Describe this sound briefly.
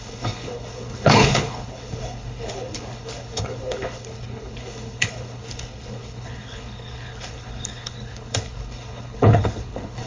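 A wok and silicone spatula knock against a glass baking dish as a thick cooked bottle-gourd mixture is scraped in and spread, with soft scraping between. There are three sharp knocks.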